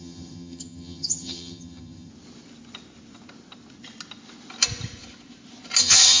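Hand tools working on the exhaust header bolts of a Yamaha XSR 900: short high squeaks and light clicks of metal, a couple of knocks, then about six seconds in a sharp metallic strike followed by about a second of loud, rapid rattling.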